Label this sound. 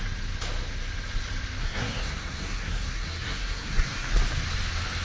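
motorcycle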